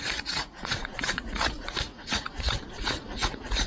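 Daiwa Goldcast 508RL spincast reel clicking steadily as it is worked by hand, about three sharp clicks a second.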